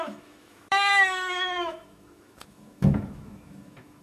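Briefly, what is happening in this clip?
Young cat meowing.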